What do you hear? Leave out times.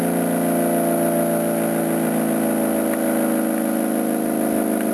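Federal Signal 500-DH-TT dual-tone rotating outdoor warning siren sounding steadily, a loud two-note chord whose pitch sags slightly lower over the half minute.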